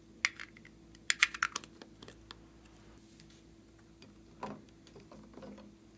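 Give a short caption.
Hard plastic toy containers clicking, snapping and tapping as they are handled and opened, with short rattling, hissing pours of glitter, sequins and tiny foam beads shaken out into the trays.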